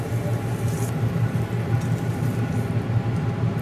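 Steady low hum and hiss of a restaurant kitchen's gas char-grill and exhaust hood running, with no distinct knocks or clatter.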